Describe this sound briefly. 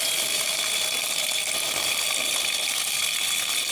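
A strong stream of water from a hose pouring into a blue plastic drum: a steady splashing hiss, the flow arriving at good pressure.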